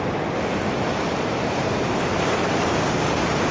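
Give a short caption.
Ocean surf breaking and washing up a sandy beach.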